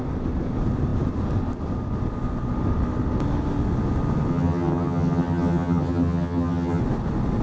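Yamaha MT15's single-cylinder engine running steadily at cruising speed, under a constant low rush of wind and road noise.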